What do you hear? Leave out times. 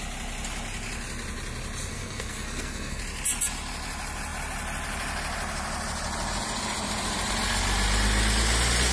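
A truck engine running at close range, a steady low rumble with people talking faintly in the background.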